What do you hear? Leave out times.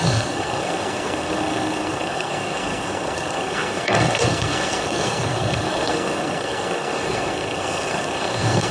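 A spatula knocking and scraping against a glass mixing bowl while scooping out thick cake batter: a few sharp knocks.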